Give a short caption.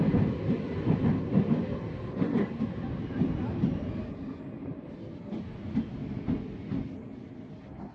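A Berlin S-Bahn class 485 ("Coladose") electric train running past, its wheels clattering over the rail joints.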